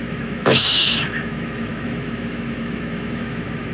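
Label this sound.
child laughter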